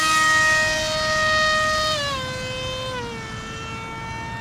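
Electric motor and propeller of a foamboard RC jet-style plane whining in flight, holding a steady pitch, then dropping in pitch in two steps about two and three seconds in as it grows quieter.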